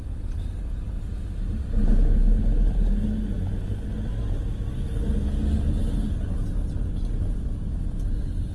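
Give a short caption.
Car driving, a steady low rumble of engine and road noise.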